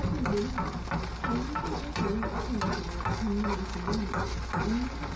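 A ladle scraping and tapping against a frying pan, about two strokes a second, as shredded potato batter is pushed and pressed flat, with the batter sizzling in the oil underneath.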